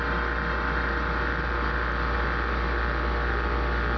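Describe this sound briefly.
Droning noise intro of a heavy metal track: a steady deep hum with held tones above it, slowly swelling louder.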